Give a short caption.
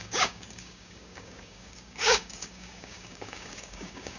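Zipper on a small fabric coin purse pulled in three short strokes.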